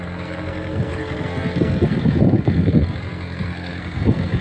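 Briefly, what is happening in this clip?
A Cat 216 skid steer loader's diesel engine idling steadily, with irregular gusty bursts of noise over it.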